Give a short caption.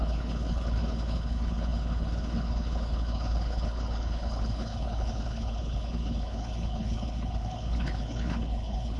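Branson compact tractor's diesel engine running steadily while it powers the BH100 backhoe's hydraulics through a dig cycle.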